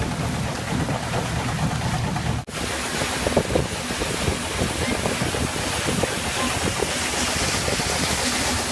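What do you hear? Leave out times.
Wind buffeting the microphone and water noise aboard a boat under way.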